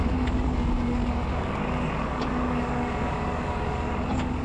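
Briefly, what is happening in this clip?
Diesel engines of a wheeled excavator and a tractor running at work.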